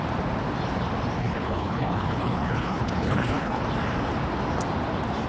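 Steady outdoor city background noise: a continuous hum of distant road traffic with no single event standing out.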